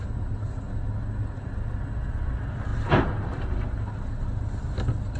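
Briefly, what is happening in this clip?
Steady low rumble of a car's running engine.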